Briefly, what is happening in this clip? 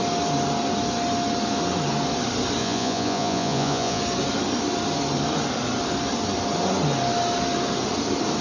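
Shark Vertex Powered Lift-Away upright vacuum running on carpet: a steady motor whine over the rush of air, with the floor nozzle pushed back and forth in slow strokes.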